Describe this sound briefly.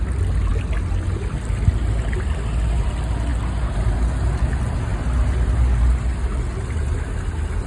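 Water running and trickling steadily along a shallow stone rill and down a cascade of stone basins into a pool, with a low rumble underneath.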